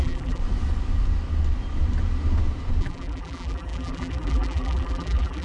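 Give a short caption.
Road and tyre rumble inside the cabin of a Jaguar I-PACE electric car driving on city streets.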